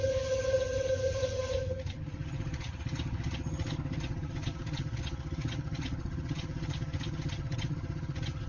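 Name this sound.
steam locomotive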